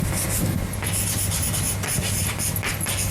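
Chalk writing on a chalkboard, faint scratching with a few light taps of the chalk, over a low steady hum.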